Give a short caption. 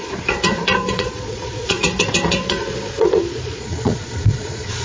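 A wooden spoon stirring and scraping browned beef in a stainless steel pot over a low sizzle.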